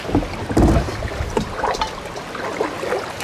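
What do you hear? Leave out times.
Footsteps, rustles and scattered light knocks as gear is carried to and handled around a plastic kayak.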